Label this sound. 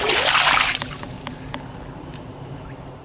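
water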